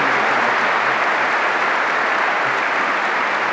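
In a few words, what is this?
audience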